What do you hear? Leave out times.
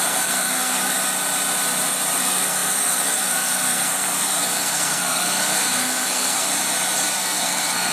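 Sawmill running steadily while cutting a log.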